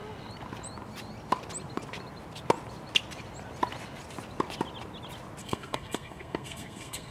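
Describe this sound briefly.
Tennis rally on a hard court: irregular sharp pops of the racket striking the ball and the ball bouncing, a few loud hits among fainter ones.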